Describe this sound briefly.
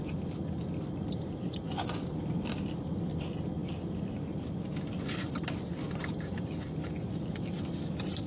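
People chewing fast food close to the microphone, with scattered light clicks and rustles of food packaging, over a steady low hum in the car cabin.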